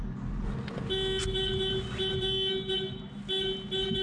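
Vehicle horn sounding in several blasts at one steady pitch, some short and some longer, with gaps between them. A short click comes about one and a half seconds in.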